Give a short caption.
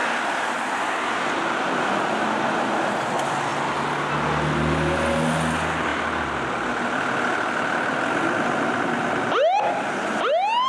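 Fire truck siren wailing.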